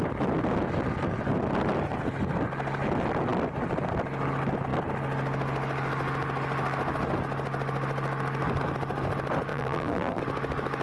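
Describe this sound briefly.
Robinson R44 helicopter's rotor and piston engine running loudly with a steady hum as it comes down to land.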